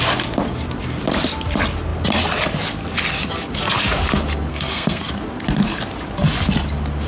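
Hands squishing chicken pieces through thick, wet jerk marinade in a metal bowl, making irregular wet slaps and clicks, about one a second.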